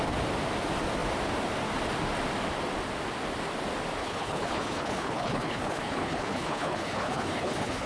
sound of the waves
Zoom H2n MS +XY
Taitung County, Taiwan